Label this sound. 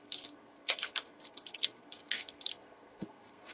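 envelope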